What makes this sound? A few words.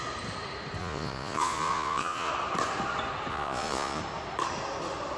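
pickleball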